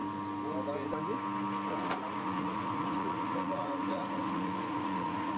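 A machine running with a steady, loud hum of several fixed tones, with indistinct voices talking over it. The hum cuts off suddenly at the end.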